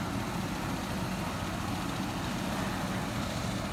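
Helicopter running on the ground with its main rotor turning: a steady engine and rotor noise with a fast low pulsing underneath.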